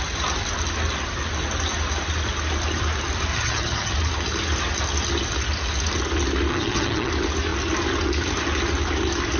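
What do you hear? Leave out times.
Tap water running steadily into a plastic basin of cut breadfruit pieces.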